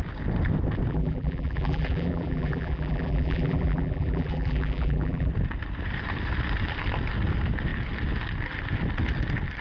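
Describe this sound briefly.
Mountain bike riding over a loose gravel track: tyres crunching on stones and the bike rattling over bumps, under heavy wind rumble on the camera microphone.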